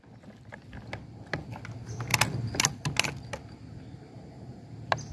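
A series of short, sharp clicks and knocks from a PCP air rifle being handled and swung onto a new aim point after a shot. They are scattered and uneven, bunched in the middle, with one more near the end.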